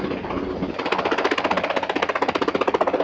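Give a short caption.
Helicopter hovering close overhead.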